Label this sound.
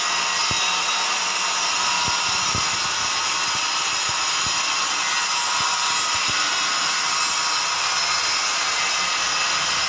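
circular saw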